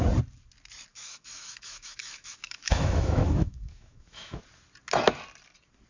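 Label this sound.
spray can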